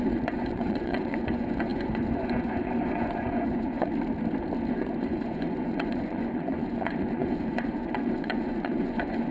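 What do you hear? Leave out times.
Steady rushing rumble of wheels rolling over brick paving, with wind on the microphone.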